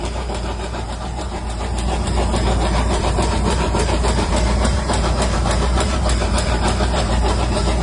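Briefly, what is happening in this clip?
Small handheld blow dryer blowing over wet acrylic paint.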